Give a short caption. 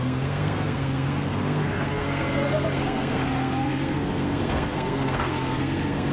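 Jet ski engine running steadily under way, with a steady rush of water and wind noise.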